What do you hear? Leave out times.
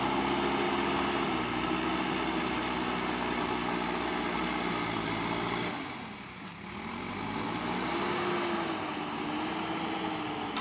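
JCB backhoe loader's diesel engine running under working load, revving up and down as the front bucket digs and lifts sand.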